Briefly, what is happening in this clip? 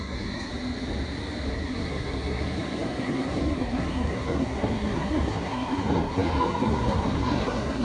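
London Underground S Stock train at the platform.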